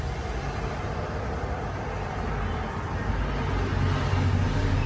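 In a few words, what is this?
rumble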